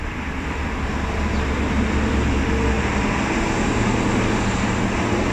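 A vehicle engine idling, heard from inside a vehicle: a steady low rumble that grows a little louder about half a second in.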